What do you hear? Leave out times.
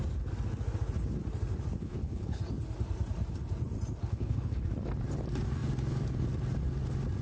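Wind buffeting the microphone with a vehicle's engine running underneath, as the camera rides along a road.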